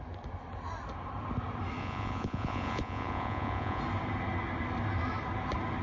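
Interior of a British Rail Class 318 electric multiple unit running at speed: a steady rumble with a faint steady whine, and two sharp knocks from the wheels over rail joints about two and two and a half seconds in. The running gets slightly louder as the train enters the tunnel.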